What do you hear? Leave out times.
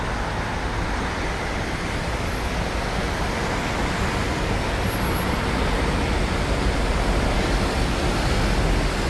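Passenger train of 25Z coaches rolling past, a steady rumble and rush of wheels on rails.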